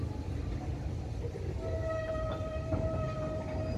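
Cement hopper wagons of a freight train rolling slowly past with a low, steady rumble. About two seconds in, a steady high squeal from the wheels starts and holds, with an occasional clank.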